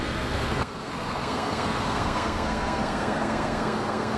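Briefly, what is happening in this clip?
Fendt tractor engine running steadily under load while pulling a land leveller through loose soil.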